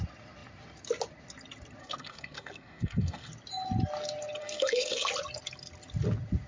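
Water dripping and splashing into a plastic bucket as a wet sponge cloth is squeezed and wrung out by rubber-gloved hands, with a few soft splashes.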